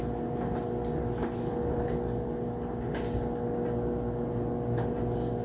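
Steady low electrical hum of an indoor room, with a few faint, scattered clicks.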